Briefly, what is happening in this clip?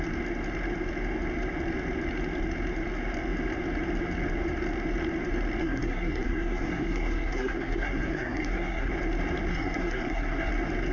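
Steady rumble of a bicycle rolling along a gravel road: tyre noise on the grit and wind on the camera's microphone, with light ticks scattered throughout. It slowly gets louder.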